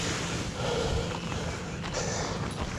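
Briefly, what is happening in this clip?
Wind buffeting the microphone and small waves lapping along a gravel lake shore, over a steady low hum.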